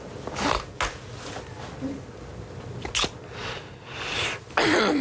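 A man's stifled laughter: short breathy bursts of held-back giggling through a hand pressed over his mouth. A little before the end it breaks out into a loud, high-pitched laugh that slides down in pitch.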